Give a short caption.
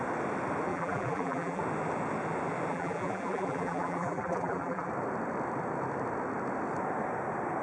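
Steady, even outdoor background noise, a continuous rush with no distinct events.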